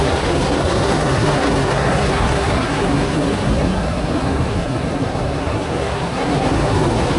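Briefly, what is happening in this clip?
Ocean surf breaking and washing up a black sand beach among floating chunks of glacier ice.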